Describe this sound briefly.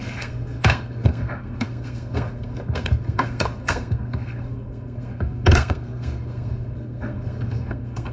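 Clicks and knocks from handling a single-serve coffee maker: its plastic lid clicking shut and a ceramic mug set down on the drip tray, a handful of separate sharp knocks over a low steady hum.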